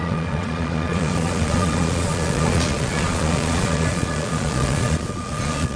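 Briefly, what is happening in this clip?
Vintage wooden Sóller electric tram approaching and passing close by, its wheels running on the street rails with a steady rumble and a thin high whine.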